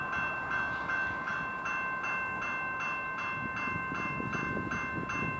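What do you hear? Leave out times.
VIA Rail passenger train led by a P42DC diesel locomotive approaching, while a bell rings rapidly and steadily throughout.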